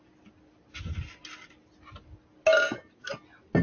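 Someone taking a drink and handling the drink container: a soft low noise about a second in, then a sharp clink near three seconds, a few small ticks, and a knock just before the end.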